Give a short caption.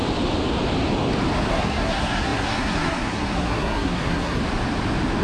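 Strong wind buffeting the microphone over the steady wash of breaking surf.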